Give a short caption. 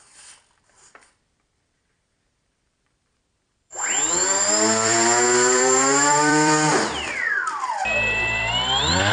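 Electric brushless motor and propeller of a Hobbyking Drifter RC foam flying boat, heard from a camera on board.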